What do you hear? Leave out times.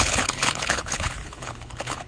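Plastic packaging crinkling and rustling in irregular bursts as rice bran powder is poured from a packet onto a plastic rice sack and worked by hand.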